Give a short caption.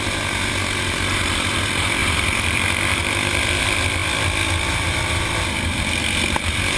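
Stock four-stroke racing kart engine running hard under race load, heard onboard with wind noise over the microphone; its pitch rises and falls a little through the laps.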